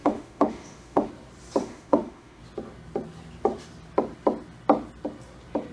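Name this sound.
knocking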